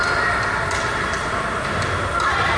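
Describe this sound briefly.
Echoing gymnasium ambience: scattered sharp clicks of pickleball paddles and balls, short squeaks of sneakers on the hardwood floor, and faint distant voices.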